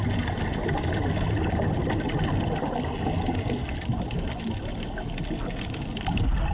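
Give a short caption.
Scuba diver breathing through a regulator, heard underwater: exhaust bubbles gurgling and rushing in uneven swells.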